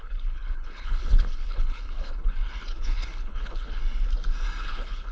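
Sea water sloshing and slapping against a stand-up paddleboard in irregular small splashes, with wind buffeting the microphone as a steady low rumble.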